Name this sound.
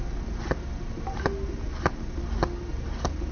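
trading cards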